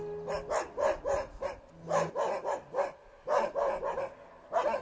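Two dogs barking in a rapid, unbroken run of about three to four barks a second.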